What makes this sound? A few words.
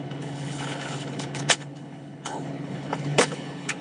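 plastic panels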